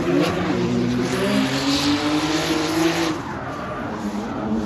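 Drift car engine revving up and down as the car slides, with tyres squealing. The sound drops back about three and a half seconds in.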